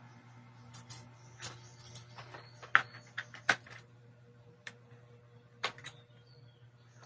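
Scattered light clicks and taps as a small plastic filter part is handled and fitted by hand, the sharpest a little over two and a half seconds in, over a faint steady low hum.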